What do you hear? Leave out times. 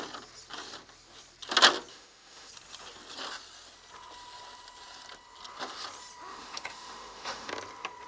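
Radio-controlled scale rock crawlers crawling over rock: scattered clicks and knocks from tyres, chassis and plastic parts.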